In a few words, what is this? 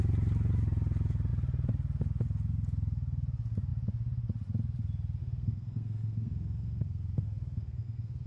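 motorcycle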